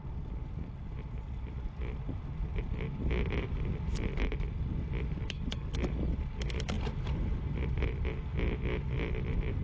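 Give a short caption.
Wind buffeting the microphone of a camera on a moving bicycle, over steady tyre noise, with scattered clicks and rattles.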